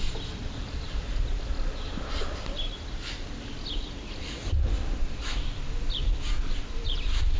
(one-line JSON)
{"date": "2011-08-03 14:27:00", "description": "On the main street of the small town on a warm summer and mellow windy evening.\nThe sound of a private garden fountain, swallows in the sky, some working noise from a nearby barn yard and a tractor passing by.\nUnfortunately some wind disturbances\nMerscheid, Rue de Wahlhausen\nAuf der Hauptstraße des kleinen Ortes an einem warmen und milden windigen Sommerabend. Der Geräusch von einem privaten Gartenspringbrunnen, Schwalben in der Luft, etwas Arbeitslärm von einer nahen Scheune und ein Traktor, der vorbei fährt. Leider einige Windstörungen.\nMerscheid, rue de Wahlhausen\nSur la route principale de la petite ville, le soir d’une chaude et douce journée d’été venteuse.\nLe bruit d’une fontaine privée dans un jardin, des hirondelles dans le ciel, le bruit de travaux dans une basse-cour proche et un tracteur qui passe. Malheureusement avec les perturbations sonores du vent.\nProject - Klangraum Our - topographic field recordings, sound objects and social ambiences", "latitude": "49.95", "longitude": "6.11", "altitude": "485", "timezone": "Europe/Luxembourg"}